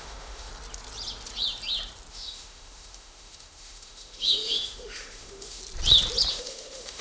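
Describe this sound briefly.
House sparrows chirping in short, scattered calls.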